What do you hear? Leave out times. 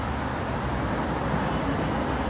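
Steady traffic noise from a busy city road.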